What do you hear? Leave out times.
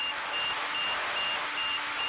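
Onboard in-flight audio of a HobbyZone Super Cub RC plane: the electric motor and propeller running loudly and steadily.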